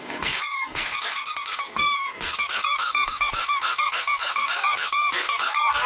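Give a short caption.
Pug puppy squealing as it plays.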